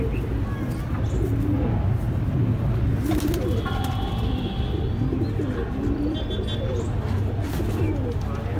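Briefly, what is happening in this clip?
Domestic pigeons cooing throughout, with a few short high chirps.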